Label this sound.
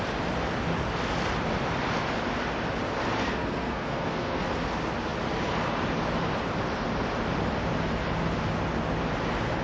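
wind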